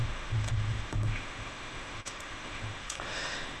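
A few scattered faint clicks of a computer mouse as web pages are selected, over a faint low hum.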